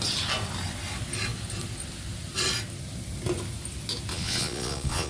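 Steel slotted skimmer scraping and clinking against a steel kadhai and a steel bowl as deep-fried cabbage Manchurian balls are scooped out of hot oil, in about ten short strokes, over the bubbling of the frying oil.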